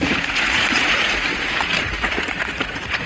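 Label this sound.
ice crunching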